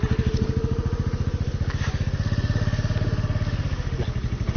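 Motor scooter's single-cylinder engine running at low revs while it is ridden, in a fast, even pulse. Near the end the engine speeds up and grows louder and smoother.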